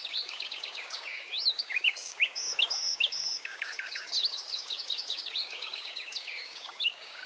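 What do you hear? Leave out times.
Songbirds chirping and trilling, one high phrase after another and sometimes overlapping, over a faint steady hiss.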